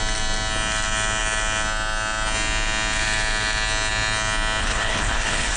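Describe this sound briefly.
Electric hair trimmer buzzing steadily as it trims the hair around the ear.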